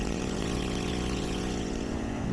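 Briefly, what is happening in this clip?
Honda Monkey 125's single-cylinder engine under way, its pitch rising several times as it accelerates and dropping suddenly at each gear change, with stretches where it falls away as the bike slows.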